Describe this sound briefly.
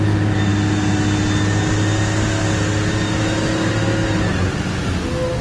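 Dump truck engine running steadily with a deep hum while the raised bed tips a load of bedding sand.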